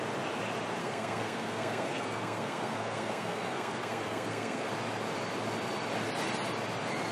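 Steady rumble and hiss of an E233-1000 series electric train standing at a station platform, with a steady low hum under it and a faint high squeal near the end.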